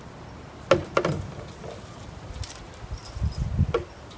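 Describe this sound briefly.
Chains of hanging playground stepping pods jangling and clunking as a child steps from one swinging pod to the next: a few sharp rattles spread through.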